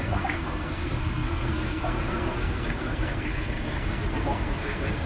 Silverstone Circuit, Towcester, UK - british motorcycle grand prix 2021 ... moto two ...
moto two free practice three ... copse corner ... dpa 4060s to Zoom H5 ...